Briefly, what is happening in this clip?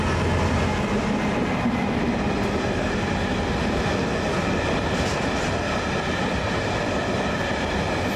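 Class 59 diesel locomotive 59003, its two-stroke EMD V16 engine running under power and growing louder as it approaches and passes, hauling a train of hopper wagons.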